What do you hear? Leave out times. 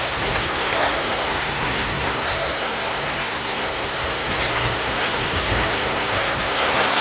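Steady wash of gentle sea waves on a pebble shore.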